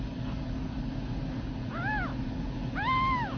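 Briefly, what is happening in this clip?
Newborn kittens mewing.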